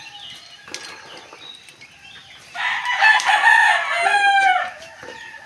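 A rooster crowing once, a call of about two seconds starting about two and a half seconds in, its pitch falling at the end.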